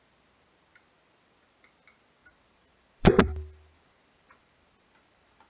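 Two quick knocks close to the microphone a little past halfway, with a low thump that dies away within about half a second. A few faint small clicks come before and after.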